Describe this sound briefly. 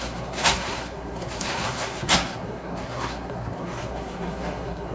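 Light kitchen clatter.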